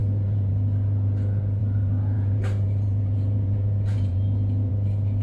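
Knife slicing a red horn chili pepper on a small cutting board, with a few light, separate taps of the blade, over a steady low hum.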